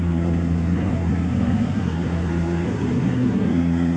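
Propeller airplane's engines running steadily in flight, heard from inside the passenger cabin: a loud, even low hum with a few steady tones above it over a wash of noise.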